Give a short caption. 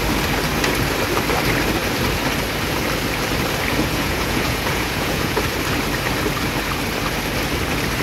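Steady rain falling, an even hiss.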